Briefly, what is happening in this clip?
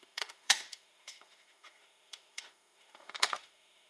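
Tin snips cutting the thin metal power jumper on the back of a plastic slot-car power track piece, with handling of the plastic track: a string of sharp clicks and snaps, irregularly spaced.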